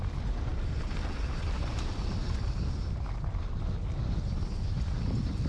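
Wind buffeting an action camera's microphone over the steady rumble of a downhill mountain bike's tyres rolling fast over a dry dirt trail.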